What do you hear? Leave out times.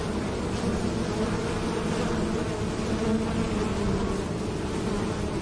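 Honeybees buzzing at a hive entrance: the steady, continuous hum of many bees flying in and out, with a low and a higher tone held without a break.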